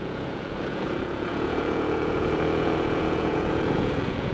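Honda ADV 160 scooter ride: steady wind and road rush with an engine drone that swells about one and a half seconds in and fades near the end.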